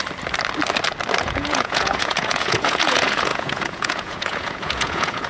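Plastic bag of shredded cheese crinkling as it is tipped and shaken out into a pot: a dense run of irregular crackles.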